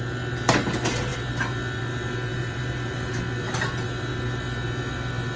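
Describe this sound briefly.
Steady machine hum with scattered metal clanks as wire grates and fry-basket holders are set into emptied stainless-steel deep fryers.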